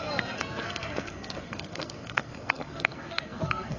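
Several distant voices of soccer players and spectators shouting and calling out across the field, overlapping, loudest at the start. A few short sharp knocks come in the second half.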